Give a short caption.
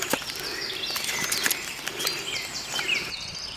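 Birds singing and chirping.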